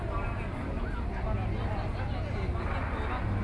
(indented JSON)
{
  "title": "National Dr. Sun Yat-sen Memorial Hall - Holiday Plaza",
  "date": "2013-09-29 16:37:00",
  "description": "Holiday Plaza on the market with the crowd, Square crowd of tourists and participants from all over the protests of the public, Sony PCM D50 + Soundman OKM II",
  "latitude": "25.04",
  "longitude": "121.56",
  "altitude": "15",
  "timezone": "Asia/Taipei"
}